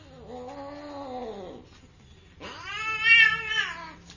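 Persian cats caterwauling while mating: one low, drawn-out yowl that rises and falls, then a louder, higher yowl about two and a half seconds in.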